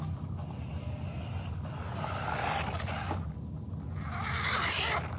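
Sharper Image Thunder Tumbler remote-control toy car driving over carpet, its small electric motor and gears whirring, swelling louder twice, about halfway through and near the end.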